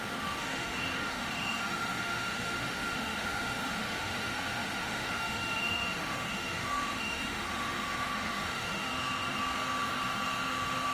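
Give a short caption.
Handheld electric heat gun running steadily while shrinking heat-shrink tubing: a constant rush of blown air with a steady high motor whine over it.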